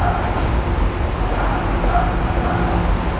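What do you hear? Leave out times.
Steady low rumble of railway station ambience, with train noise under it.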